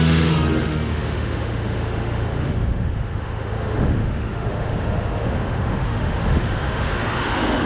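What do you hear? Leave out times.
Steady engine and road noise from a vehicle driving along a town street.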